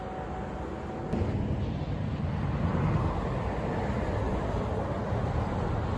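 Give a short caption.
Heavy diesel trucks and tractor-trailers passing close by, with engine rumble and tyre noise on the road.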